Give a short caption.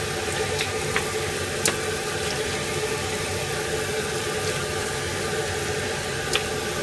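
A metal ladle clinking and scraping now and then against a frying pan while stirring simmering nishime with chicken and beef, over a steady hum.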